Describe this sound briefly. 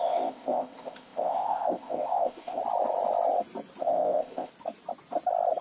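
Chickens clucking.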